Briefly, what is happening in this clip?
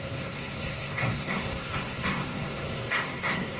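Semi-automatic band saw toilet paper roll cutting machine running with a steady hiss.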